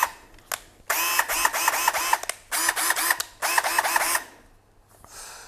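Einhell 18 V cordless drill running on its newly fitted replacement motor, worked in quick short trigger pulls, the pitch rising and falling with each run. The bursts stop about four and a half seconds in. The motor runs, so the repair works.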